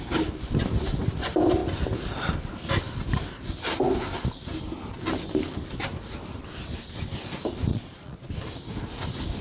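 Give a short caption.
A board duster wiping marker writing off a whiteboard: irregular scrubbing strokes, with a few light knocks in between.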